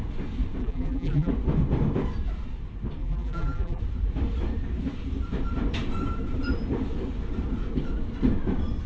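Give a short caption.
Running sound inside a JR East E501 series electric train's motor car: a steady rumble of wheels on the rails, with sharp clicks as the wheels pass over rail joints.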